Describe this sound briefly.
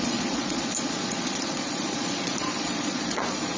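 Thin enamelled copper wire being hand-wound around a small blower motor's stator core: soft rustling and scattered light, irregular ticks over a steady low background noise.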